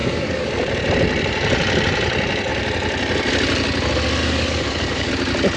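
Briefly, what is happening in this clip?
Motorcycle engine running steadily, under a steady rushing noise.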